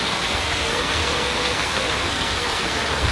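Outdoor garden ambience: a steady, even hiss with faint short low notes repeating at one pitch. A low rumble swells about half a second in and again near the end.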